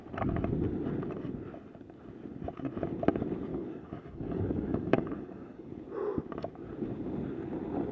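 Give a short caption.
Skis scraping and hissing through chopped-up, tracked snow, heard from a camera on the skier.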